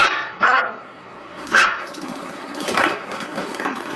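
Eight-week-old Pomeranian/Miniature Australian Shepherd puppy barking, about four short, high barks spread over a few seconds.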